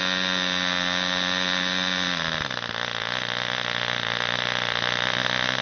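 Small two-stroke model airplane engine running on a test stand with a steady high-pitched note. About two and a half seconds in its pitch drops as the engine slows to a lower speed, and the sound cuts off abruptly near the end.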